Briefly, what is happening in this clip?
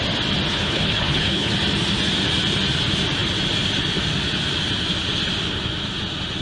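Freight train of tank cars rolling past.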